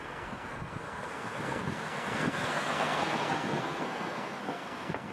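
Street traffic: a car passing close by, its road noise swelling to a peak about halfway through and then fading, with wind buffeting the microphone.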